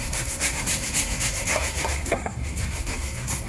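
A hand-held hacksaw blade cutting through a plastic water pipe with quick, repeated back-and-forth strokes.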